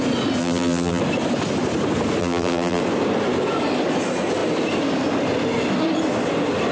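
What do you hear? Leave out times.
Double-stack intermodal train's well cars rolling past at close range: a loud, steady rumble and clatter of steel wheels on the rail, with a short high wheel squeal now and then.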